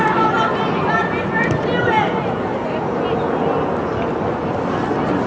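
Indistinct chatter from sideline spectators, several voices overlapping, with no clear words. The voices are busiest in the first half and thin out later, over steady outdoor background noise.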